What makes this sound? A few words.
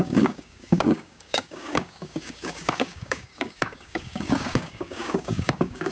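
earth tamping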